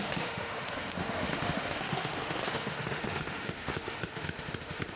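Many paintball markers firing in overlapping strings of sharp pops, several a second, coming thicker in the second half, over a steady background hiss.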